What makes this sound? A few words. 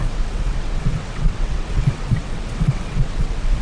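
microphone rumble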